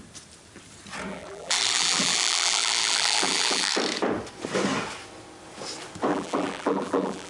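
Handheld electric rotary cloth cutter running for about two seconds as it cuts through printed fabric: a steady motor whine with blade noise that starts suddenly and stops. After it comes irregular rustling as the cut fabric is gathered and handled.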